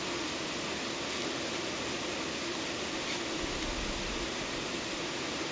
Ukraine / Vinnytsia / project Alley 12,7 / sound #19 / Sabarivska HPP